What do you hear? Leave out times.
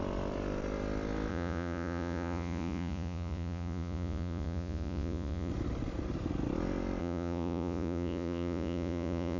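Yamaha dirt bike engine under way, its pitch climbing slowly and dropping back a couple of times.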